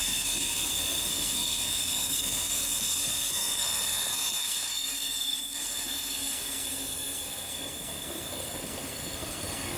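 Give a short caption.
Short Norfolk Southern freight train coming through a junction.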